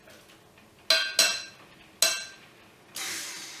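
A utensil knocking against crockery as butter is scraped off into a ceramic mixing bowl: three sharp, ringing clinks, then a brief rushing noise near the end.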